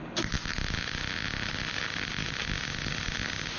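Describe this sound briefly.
Arc welding steel.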